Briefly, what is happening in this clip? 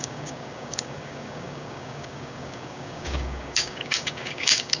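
Mr. Wang Battle Master, a stainless steel gun-style fidget slider, being handled with soft clicks and rubbing.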